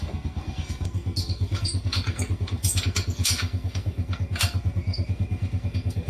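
Small engine idling with an even, fast pulsing beat of about ten pulses a second, louder from about a second in, with scattered light clicks and taps over it.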